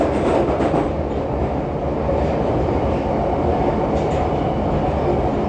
Soundscapes > Urban
London Underground, UK - Piccadilly Line, Turnpike Lane to Finsbury Park
London Underground - Piccadilly Line, Turnpike Lane to Finsbury Park
ambience, announcement, city, engine, line, london, metro, piccadilly, subway, train, transport, travel, tube, tunnel, underground